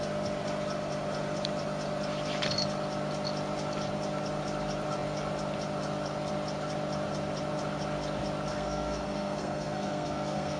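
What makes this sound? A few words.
kitten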